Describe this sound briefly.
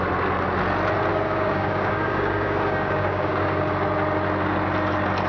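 Ursus tractor's diesel engine running steadily under load while pulling a plough through the field.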